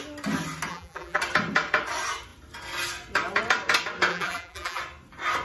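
Metal utensils and cookware clattering and scraping while cooking: a run of irregular sharp clinks in two busy spells.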